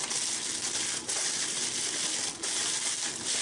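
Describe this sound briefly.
Plastic bubble wrap crinkling and crackling as it is handled and pulled off a small blower fan.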